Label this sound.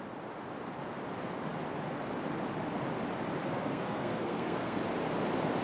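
surf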